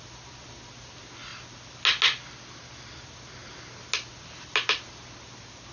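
Five sharp clicking taps of a makeup brush knocked against an eyeshadow palette: two quick taps, a single one, then two more.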